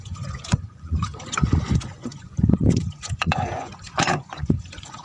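Water sloshing and splashing in irregular surges, with scattered sharp knocks and clicks.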